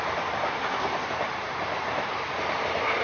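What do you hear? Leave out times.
A train running steadily along the track, its wheels clattering over the rail joints.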